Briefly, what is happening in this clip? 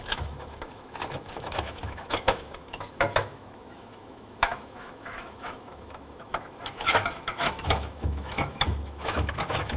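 Thin sheet-metal exhaust heat shields being handled, bent and fitted onto an exhaust manifold and catalytic converter assembly: irregular metallic rattling and clinking, with dull knocks now and then.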